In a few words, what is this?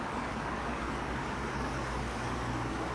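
vehicle noise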